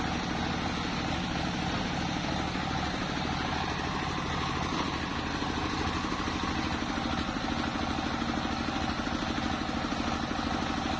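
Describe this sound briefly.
Stationary single-cylinder diesel engine running steadily, driving a belt-driven table circular saw that is ripping a long waru log lengthwise, the blade hissing through the wood.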